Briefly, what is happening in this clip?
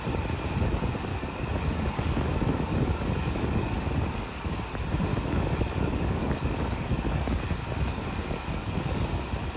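Diesel-hauled passenger train running at speed, heard at an open coach window: a steady rush of wind and the rumble of wheels on the rails, with a faint steady hum.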